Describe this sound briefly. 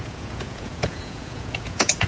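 Typing on a computer keyboard.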